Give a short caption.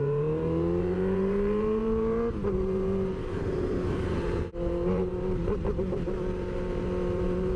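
Suzuki GSX-R1000 inline-four engine accelerating under way.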